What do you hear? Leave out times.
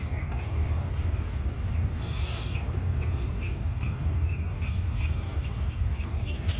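Birds chirping in short repeated calls over a steady low rumble.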